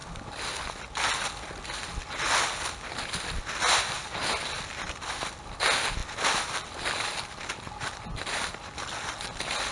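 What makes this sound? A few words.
footsteps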